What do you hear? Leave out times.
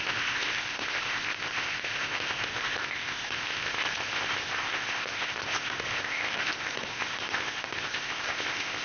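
Rain falling on open water.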